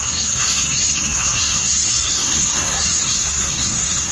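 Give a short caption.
Steady high-pitched drone of insects.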